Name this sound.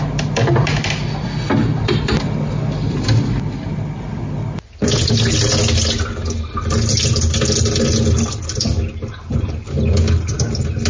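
water tap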